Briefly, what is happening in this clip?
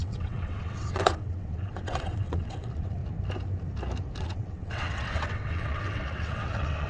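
Cross RC Demon SU4 scale rock crawler climbing over rock: its electric drivetrain whines while the tyres scrape and grind on the stone.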